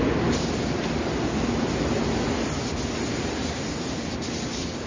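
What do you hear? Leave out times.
Compressed-air paint spray guns hissing steadily as finish is sprayed onto wooden furniture, over a steady low rumble.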